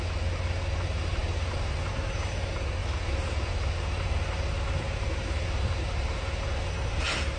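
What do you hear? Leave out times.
Semi-truck's diesel engine running at low speed with a steady low rumble and a faint steady hum as the tractor backs under a trailer to couple.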